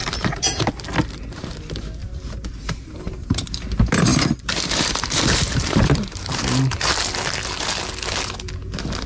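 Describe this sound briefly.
Rummaging through a plastic bin of extension cords and plastic organizers: irregular crinkling, rustling and clicking of plastic and cords being handled.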